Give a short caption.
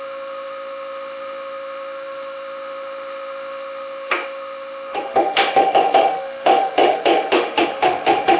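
Hammer and punch driving an eighth-inch steel roll pin through a gear and its shaft.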